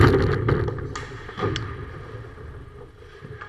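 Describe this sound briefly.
Ice hockey play at the goal.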